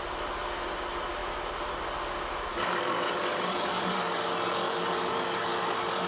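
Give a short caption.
Horizontal boring mill face-milling a thick metal heat exchanger plate: a steady run of cutting noise over a constant machine whine.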